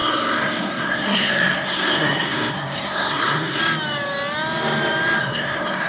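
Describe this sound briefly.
Align T-Rex 600N radio-controlled helicopter in flight, its nitro glow engine and rotor making a continuous high whine.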